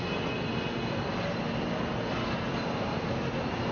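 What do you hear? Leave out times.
Car assembly-line factory noise: a loud, steady mechanical din.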